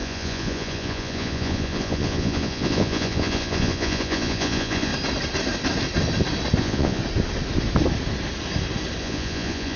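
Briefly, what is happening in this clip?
Loaded freight cars of a manifest train, tank cars and covered hoppers, rolling past close by, their steel wheels clacking on the rails over a steady rumble.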